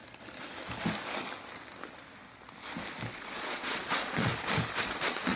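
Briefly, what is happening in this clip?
Rustling and crinkling of a fabric sack of mealworms, packed with newspaper, being handled and tipped over a plastic tub.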